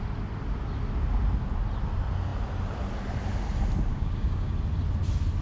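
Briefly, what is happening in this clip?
Steady low outdoor rumble.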